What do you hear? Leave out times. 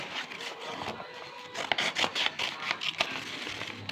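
A sheet of paper handled close to the microphone: irregular rustling and crinkling with small scrapes and ticks.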